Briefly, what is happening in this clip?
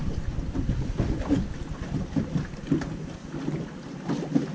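Wind buffeting the microphone, with water lapping against the hull of a small boat.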